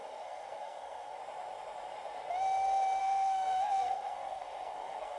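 Garden-scale model steam locomotive (HSB 99 5901) sounding one steady whistle blast of about a second and a half, about two and a half seconds in, with a small upward flick in pitch just before it stops, over a steady hiss.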